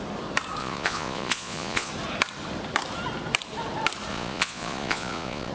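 Speedball rally: two players' rackets strike the tethered ball in turn, a sharp crack about twice a second, steady and even-paced.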